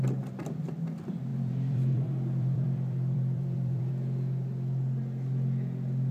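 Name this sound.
pipe organ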